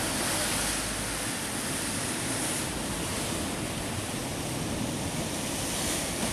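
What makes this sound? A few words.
ocean waves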